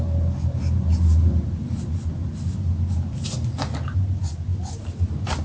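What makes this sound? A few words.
pencil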